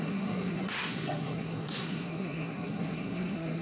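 Two gunshots about a second apart from a gun firing blanks. Each shot rings briefly, over the steady low hum of the boat's motor.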